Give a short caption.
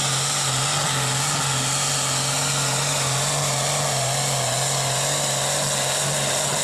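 Pulling tractor's diesel engine running flat out at steady high revs under full load as it drags a weight-transfer sled, pouring black smoke.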